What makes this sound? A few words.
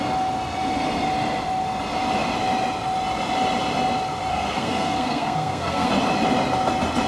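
freight train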